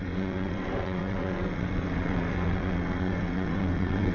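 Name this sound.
model airplane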